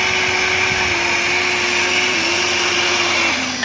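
Electric motors of a Huina remote-control toy excavator whining steadily as it swings and raises its boom and bucket. The pitch drops in small steps a few times and the whine cuts off near the end.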